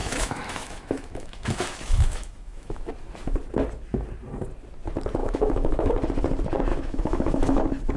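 Packaging being handled: a sharp tear and crinkle of plastic wrap at the start, then irregular rustling and scraping of the cardboard box and its lid being worked loose, with a few light taps.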